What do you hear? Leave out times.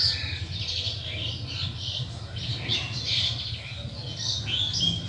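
Small birds chirping, many short high calls following one another in a quick, busy mix.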